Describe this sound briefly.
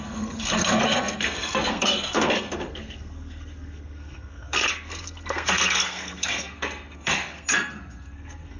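Scrap metal clattering and clanking as a wheelbarrow load of a brass bucket, shovel and metal frame is handled and thrown onto a trailer of scrap.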